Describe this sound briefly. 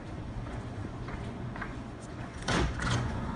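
Low handling noise from a handheld phone carried through the rooms.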